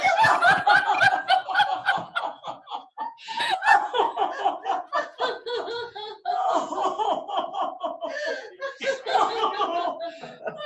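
Several women laughing together, the deliberate group laughter of a laughter-yoga exercise, heard through a video call.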